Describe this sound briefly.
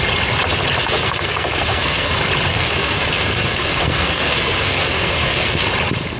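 Small forest creek flowing, with water spilling over a log into a pool.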